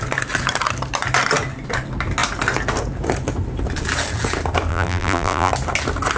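Hands opening a Zuru 5 Surprise Mini Brands capsule: its plastic wrapper crinkles and the hard plastic ball clicks and taps as it is handled. The sound is a dense run of quick, irregular crackles with short rustling patches.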